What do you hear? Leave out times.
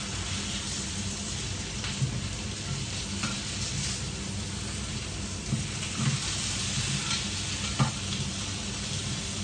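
Chicken wings sizzling as they fry and brown in a pan, stirred with a metal utensil that scrapes and clicks against the pan now and then.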